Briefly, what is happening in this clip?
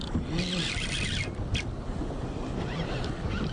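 Wind blowing hard on the microphone over open sea water.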